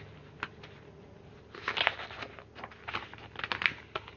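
A picture book's paper page being turned and the book handled: a few short rustles and crinkles from about two seconds in.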